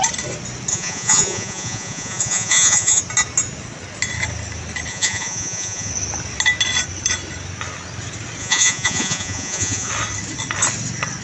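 Light metal clinks and scrapes of a small spoon against a miniature black iron paniyaram pan as the ragi paniyaram balls are turned and lifted out. The clinks come in scattered clusters, the sharpest about eight and a half seconds in.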